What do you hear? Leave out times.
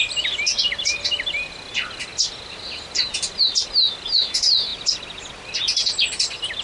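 Several songbirds singing together: many quick, high chirping notes overlapping, with stretches of fast, buzzy trills that come and go.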